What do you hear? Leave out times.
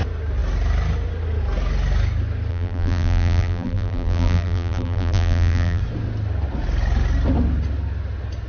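Diesel engine of heavy earthmoving or farm machinery running.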